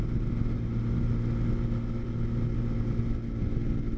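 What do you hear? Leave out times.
TaoTao TBR7 motorcycle engine running at a steady cruising speed, heard from on the bike.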